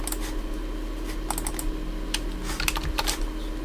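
Irregular clicking of computer keys over a steady low electrical hum.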